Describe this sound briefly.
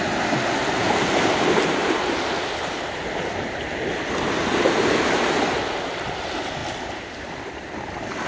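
Small waves washing onto a sandy shore from a calm sea.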